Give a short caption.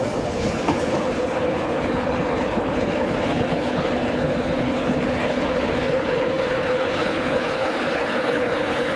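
InterCity 225 Mark 4 passenger coaches running past close by: a steady rail rumble with a steady hum and wheels clicking over the rail joints.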